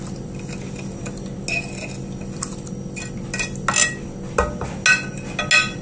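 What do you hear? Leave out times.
A liquid mint and lemon-zest mixture poured from a bowl into a glass measuring jug of lemon juice: a short trickle with drips. Several sharp dishware clinks follow.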